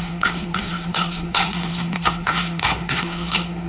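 Metal spoon scooping curd out of a plastic cup into a steel bowl: a run of light clicks and taps, about three a second, over a steady low hum.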